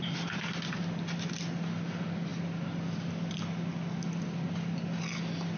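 Close-up eating of a breaded fried chicken finger: a handful of short, crisp bites and chewing noises spread through, over a steady low hum.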